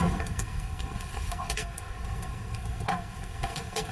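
A few sharp cracks and ticks from a freshly restoked Knico sheet-metal wood stove burning wood, scattered and irregular, the loudest about three seconds in.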